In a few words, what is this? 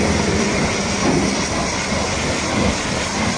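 pressure washer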